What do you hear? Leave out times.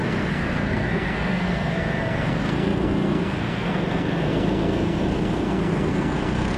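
A Rimo rental kart's 13 hp engine at racing speed through a lap, its pitch repeatedly rising under throttle and falling off into the corners.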